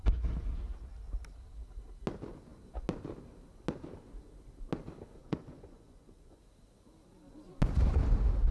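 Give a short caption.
A single 10-gō (30 cm) firework shell.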